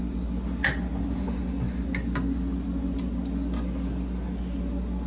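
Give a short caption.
Kitchenware clinking while caldo verde is served.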